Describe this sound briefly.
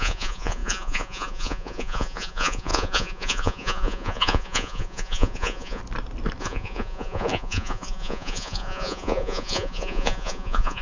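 Close-miked eating of spicy sea snails in chili sauce: snail shells clicking and cracking as they are pulled apart by hand, mixed with chewing and wet mouth sounds.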